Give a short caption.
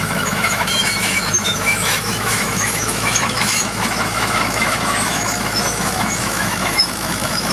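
Komatsu D41PX crawler bulldozer's diesel engine running under load as it pushes dirt and rock.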